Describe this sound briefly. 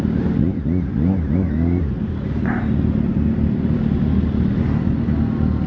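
Kawasaki Z800's inline-four engine idling steadily.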